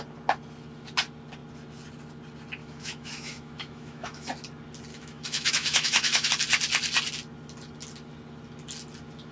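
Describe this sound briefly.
Instant cup-noodle lids peeled back and foil seasoning sachets torn open and shaken into the cups.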